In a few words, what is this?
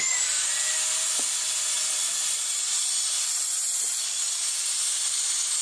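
angle grinder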